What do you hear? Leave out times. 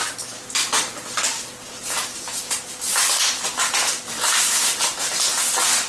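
White plastic mailing envelope being handled and pulled open, crinkling and rustling in irregular bursts.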